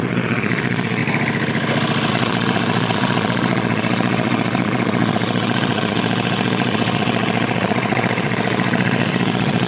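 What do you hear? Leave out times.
An engine running steadily at an even speed.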